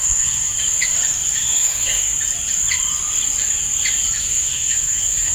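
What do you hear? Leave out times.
Insects trilling in a steady, high-pitched chorus that does not let up.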